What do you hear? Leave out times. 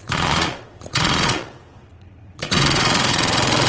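Pneumatic rivet gun hammering solid rivets through the aluminium stabilizer skin into a stringer against a bucking bar: a couple of short taps.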